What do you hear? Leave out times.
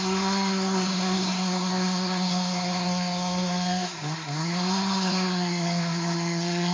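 Stihl MS 382 two-stroke chainsaw at full throttle, ripping lengthwise along the grain of a red meranti log.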